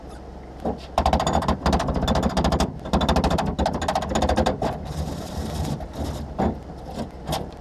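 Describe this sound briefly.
Electric arc welding crackling and sizzling in long runs.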